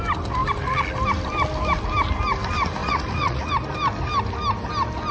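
A waterbird giving a rapid, even series of short calls, about four a second, from a mixed flock of swans and ducks.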